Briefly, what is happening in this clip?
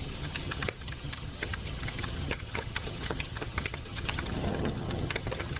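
Large fire burning: a steady hiss full of dense crackling and small pops.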